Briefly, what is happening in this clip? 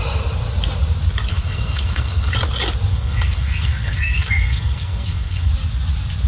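Leaves and twigs crackling in scattered short clicks as a baby monkey crawls over a bed of leaves, with a few short faint chirps, over a steady low rumble.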